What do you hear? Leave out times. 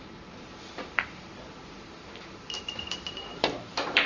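Billiard balls striking.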